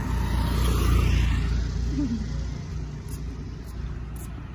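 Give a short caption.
A motor vehicle passing by on the road.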